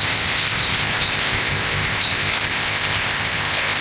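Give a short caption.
Steady spring rain falling on tree foliage, a continuous patter with scattered single drops ticking on the leaves.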